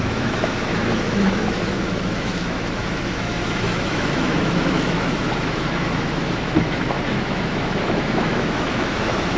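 Ford Bronco creeping along a dirt off-road trail: a low, steady engine and drivetrain rumble under a rushing noise of wind on the microphone, with one sharp knock about six and a half seconds in.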